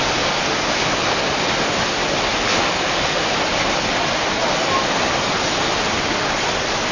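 Steady rushing of sea surf washing and breaking against the harbour walls and breakwater, with a faint tick about two seconds in.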